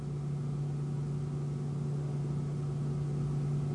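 A steady low electrical hum, one constant tone with fainter overtones, that does not change.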